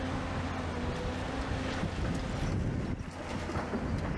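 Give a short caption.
Tracked demolition excavator's diesel engine running steadily while its sorting grab works through brick rubble.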